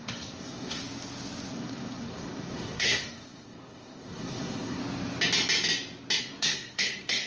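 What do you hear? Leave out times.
Metal ladle scraping and clanking against a steel wok as rice is stir-fried, with a steady hum underneath. Later comes a quieter stretch.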